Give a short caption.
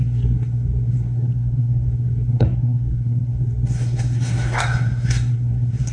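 Electric juicer's motor running with a steady low hum while watermelon pieces go through it.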